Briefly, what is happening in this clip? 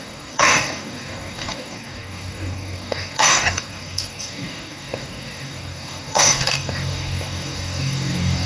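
Hard mountain rock being struck during hand quarrying.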